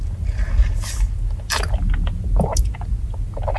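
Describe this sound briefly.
Straw being stirred through ice in a plastic cup of iced latte: scattered light clicks and scrapes of ice against the cup and the straw rubbing in the lid.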